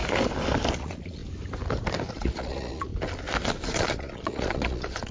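Plastic bag crinkling and rustling in short, irregular crackles, with a steady low rumble underneath.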